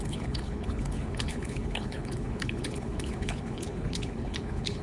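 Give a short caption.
Piglet chewing and smacking on a piece of food: a quick, irregular run of wet clicks.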